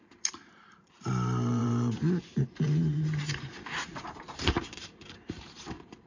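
A man's voice holding a short, steady hum twice, then paper rustling and a few sharp snaps as rulebook pages are turned.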